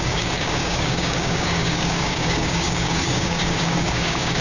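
Rui fish curry simmering in its thick gravy in the pan, a steady sizzling, bubbling hiss with a low hum underneath, as the bhuna nears the end of cooking.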